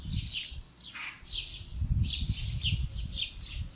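Small birds chirping rapidly and repeatedly, each chirp a short high note sliding downward, over a low rumble on the microphone.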